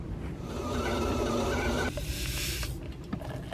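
A loud rushing hiss for about two seconds, then hot water poured from a kettle into a travel mug with small splashes and clicks, over a steady low rumble.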